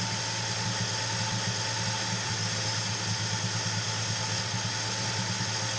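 1986 Ford F-150's 300 cubic-inch inline-six engine idling steadily on a newly fitted carburetor, running smoothly.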